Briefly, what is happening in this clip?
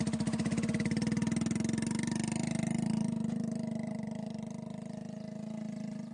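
Small commuter motorcycle's engine running and pulling a heavily loaded two-wheeled trolley, with a steady, fast exhaust beat.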